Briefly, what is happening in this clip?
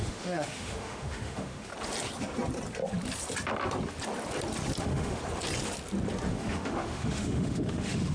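Wind rumbling on the microphone over water sloshing against the side of a boat.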